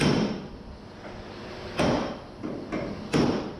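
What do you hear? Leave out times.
Four loud, sharp knocks, unevenly spaced, each with a short echo in the shop.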